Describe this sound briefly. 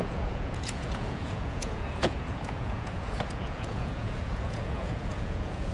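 Outdoor ambience: a steady low rumble with faint background chatter and scattered clicks and knocks of items being handled.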